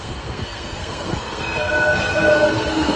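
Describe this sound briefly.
CAF tram of the Belgian coastal line passing close by, its rumble on the rails growing steadily louder as it nears.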